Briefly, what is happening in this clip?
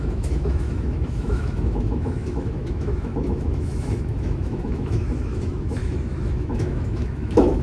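Cabin sound of a Chiba Urban Monorail 0 series suspended monorail car running between stations: a steady low rumble, with four short thumps spread through it.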